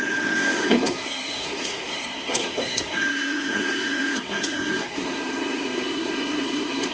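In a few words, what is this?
3D printer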